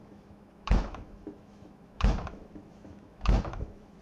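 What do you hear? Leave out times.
A series of heavy knocks or thuds.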